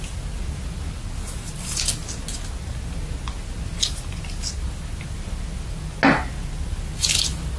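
A plastic piping bag of runny slime being squeezed out over a plastic tray: a few faint, separate sticky clicks and crinkles. The loudest is one sharper tap about six seconds in.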